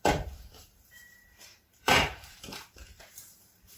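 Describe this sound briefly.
Axe blows splitting a chunk of lightered, the resinous heartwood of a pine.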